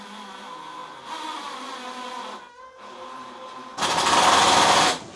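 Makita 18V cordless drill running with a steady motor whine as it bores a small pilot hole into a block of wood. About three and a half seconds in comes a much louder, rougher stretch of drilling lasting just over a second.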